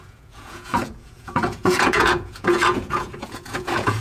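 Irregular metal clanks and scrapes from the steel exhaust overpipe and the parts around it being wrestled by hand under the car, some clanks with a brief ring.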